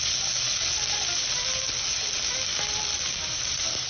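Chopped green bell peppers sizzling in hot oil in a wok with dried red chillies, garlic, ginger and Sichuan peppercorns: a steady high hiss with a few faint crackles.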